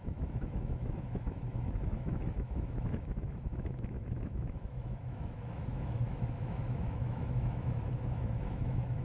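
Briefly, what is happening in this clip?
Steady wind buffeting the microphone of a camera on a racing road bicycle moving at speed, mixed with the rumble of tyres on the road.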